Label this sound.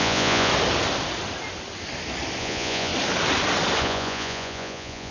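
waves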